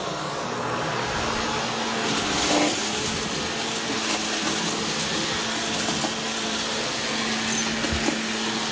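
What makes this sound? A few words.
vacuum cleaner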